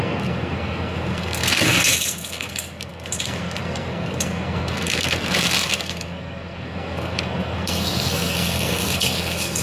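Tap water running into a stainless steel bowl over a block of dried palabok noodles to soak them, the steady gush starting about two-thirds of the way in. Before it there are a few short clatters and rustles of handling, all over a steady low hum.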